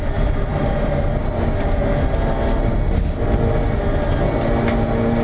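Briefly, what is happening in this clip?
BMW E30 race car engine at racing speed, heard inside the stripped cabin over a constant rumble of road and wind noise.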